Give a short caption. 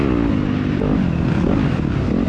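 2021 Yamaha YZ250FX's 250cc single-cylinder four-stroke engine being ridden hard, revving up and dropping back again and again as the throttle opens and closes and the gears change.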